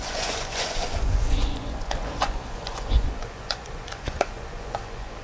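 Handling noise of a small plastic camcorder being picked up and turned over in the hands: scattered light clicks and taps, with a dull thump about two and a half seconds in.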